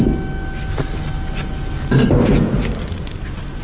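Metal clinks and knocks as a lorry wheel that has just been taken off is handled: a short knock near the start and a louder clunk about halfway. A steady low hum runs underneath.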